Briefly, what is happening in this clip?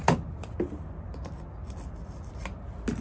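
A screwdriver prying at a black plastic lock mounting plate to pop out a knockout piece: scraping and a few plastic clicks.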